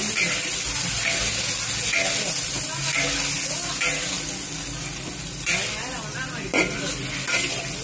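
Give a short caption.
Metal spatula stirring and scraping sliced onions in a sizzling sour-spicy sauce in a wok, with repeated clinks of the spatula against the pan.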